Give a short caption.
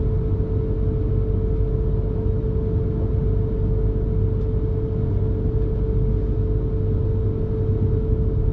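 South Western Railway electric train running at a steady speed: a low rumble of wheels on the track with a steady whine from the drive.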